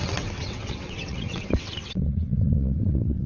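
A flock of small birds taking off together in a rush of wingbeats, with scattered high chirps and a single sharp click about one and a half seconds in. It cuts off abruptly and gives way to a low steady rumble.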